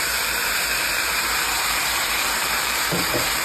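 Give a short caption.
Chicken and vegetables sizzling in a hot nonstick frying pan.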